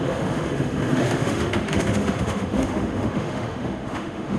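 Steady rumbling din with scattered clattering clicks, densest in the middle.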